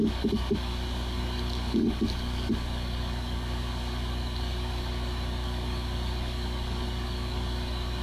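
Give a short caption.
Hard drive running with a steady spindle hum.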